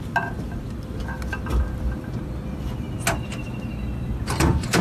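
Low steady rumble of a running vehicle or machine heard from its cab, with a few sharp clicks and knocks over it, the loudest two close together near the end.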